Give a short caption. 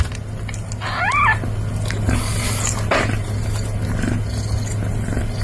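Mother cat purring steadily beside her newborn kittens.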